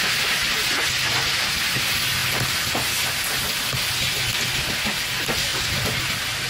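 Kitchen scissors snipping through grilled steak, heard as a scattering of faint sharp clicks, over a steady background hiss.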